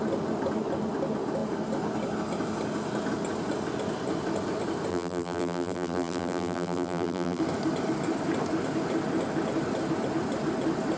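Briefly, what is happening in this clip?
Class 60 diesel-electric locomotive's Mirrlees engine idling while the train stands waiting at a signal.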